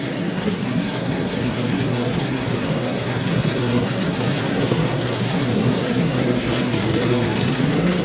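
A steady rushing noise with a faint low hum underneath, holding even throughout.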